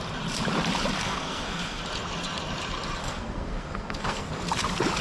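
Shallow creek water rushing and lapping, with scattered small clicks and knocks close by.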